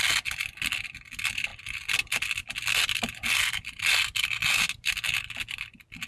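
A 5x5 Rubik's cube being turned quickly by hand: a rapid, irregular run of plastic clicks and scraping as its layers rotate.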